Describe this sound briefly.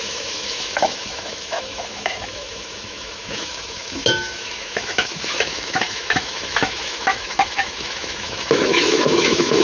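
Masala paste sizzling and frying in hot oil in a metal pot, with a steady hiss. A steel ladle and a pouring bowl click and scrape against the pot as the paste is added and stirred.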